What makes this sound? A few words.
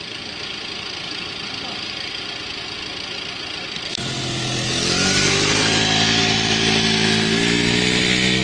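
vehicle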